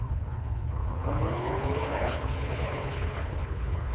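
A car engine revving once, climbing in pitch for about a second and dropping back, over a steady low rumble.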